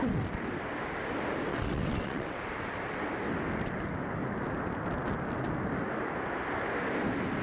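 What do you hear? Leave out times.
Steady rushing airflow buffeting the onboard camera's microphone on a Multiplex Heron electric RC glider in flight, with no motor tone.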